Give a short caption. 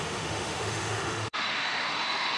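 Jet engines of an Airbus A319 airliner running at low thrust as it taxis, a steady whine over a loud rush of jet noise.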